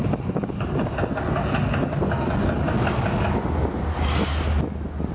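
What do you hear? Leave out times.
The Mirage volcano show erupting: a loud, continuous rumbling roar full of crackle from its fire and water effects.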